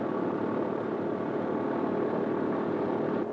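A B-17's Wright Cyclone radial engines running steadily at warm-up speed, a dense steady drone that cuts off abruptly about three seconds in.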